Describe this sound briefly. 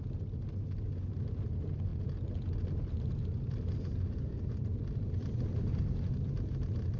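A car driving on a rough dirt track, heard from inside the cabin: a steady low rumble of engine and tyres, with a few brief knocks from the bumps.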